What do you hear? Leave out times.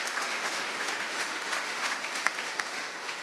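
Audience applauding in a hall.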